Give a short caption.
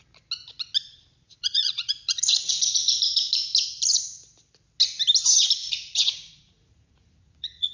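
Baby monkey crying in shrill, high-pitched chirping squeals that come in bouts with short pauses between.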